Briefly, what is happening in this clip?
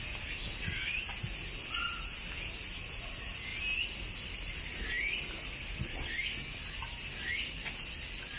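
Cicadas' steady high-pitched summer drone.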